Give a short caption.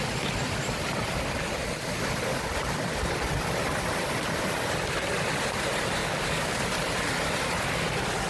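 Mountain stream rushing steadily over rocks and a small cascade, with an uneven low rumble of wind on the microphone.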